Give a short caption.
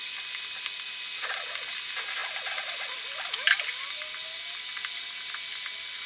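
Hot wire tip of a pyrography pen scorching wood: a faint steady hiss with scattered sharp crackles.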